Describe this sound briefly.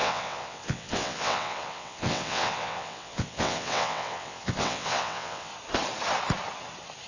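Brothers Pyrotechnics Firedrake 500-gram, 36-shot cake firing shot after shot.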